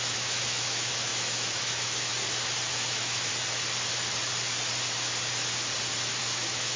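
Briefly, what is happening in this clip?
Steady, unchanging hiss like static, with a constant low hum underneath and no distinct events.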